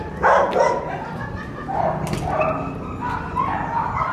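Dogs in shelter kennels barking: one loud bark about half a second in, then quieter, higher barks and yips.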